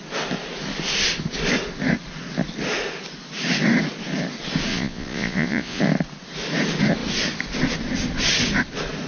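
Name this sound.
footsteps in snow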